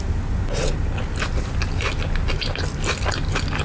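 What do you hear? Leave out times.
Close-miked chewing of sushi rolls: many irregular crunchy bites and small wet crackles of cucumber maki and crab-topped rolls being chewed, over a steady low rumble.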